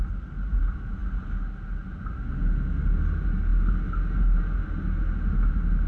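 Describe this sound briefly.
Toyota Land Cruiser FZJ80's straight-six engine running at low trail speed over a rutted dirt track: a steady low rumble with a few louder jolts from bumps, and a thin steady whine above it.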